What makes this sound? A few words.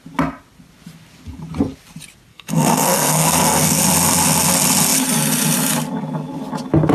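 toy top launcher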